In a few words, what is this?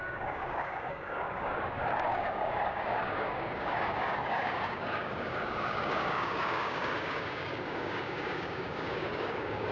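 jet aircraft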